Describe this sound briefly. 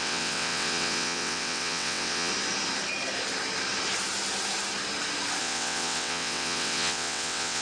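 CNC lathe machining a ball-shaped metal part with a live rotary tool under flowing coolant.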